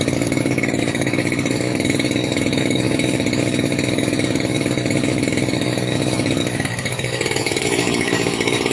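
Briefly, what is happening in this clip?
Tasco 328E backpack brush cutter's two-stroke engine being pull-started: a few short faint pulls.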